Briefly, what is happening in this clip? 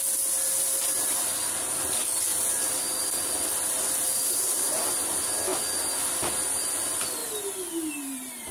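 Numatic James cylinder vacuum cleaner running steadily with a high whine, its floor tool sucking a pile of dust, fluff and grit off carpet, with scattered clicks as debris goes up the hose.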